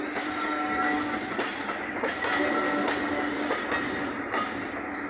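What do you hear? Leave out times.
Railway passenger coaches rolling past close by, their wheels clicking over the rail joints at uneven intervals, with short wheel squeals now and then.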